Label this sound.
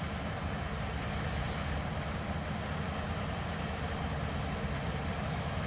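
combine harvester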